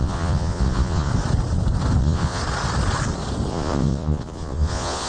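Wind buffeting the microphone with a steady low rumble, and rushes of hiss that swell and fade midway and again near the end.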